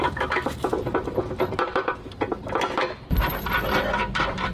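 Small metal hardware clinking and tapping as a mechanic's creeper is put together by hand: bolts and metal frame tubes knocking against each other in a string of sharp clicks.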